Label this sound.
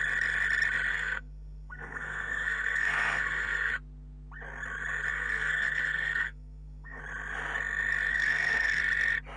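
barn owl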